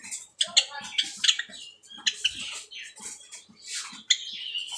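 Java sparrows chirping and calling: a quick run of short, high chirps, with one longer, steadier note near the end.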